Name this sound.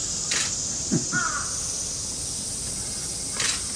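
crow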